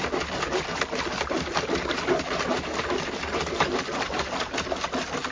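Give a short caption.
Jack Russell terrier digging rapidly with his front paws in the shallow water of a hard plastic paddling pool: fast, continuous splashing and churning.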